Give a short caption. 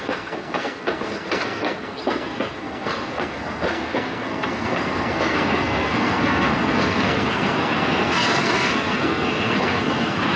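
Stainless-steel electric commuter train cars passing close by, wheels clicking rapidly over the rail joints.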